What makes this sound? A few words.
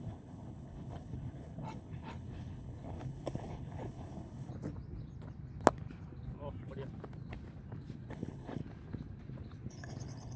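cricket ground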